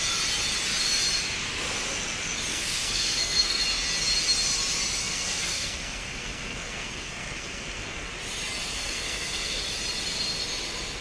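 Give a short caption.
Steady rush of city street traffic, with a faint high-pitched whine coming and going.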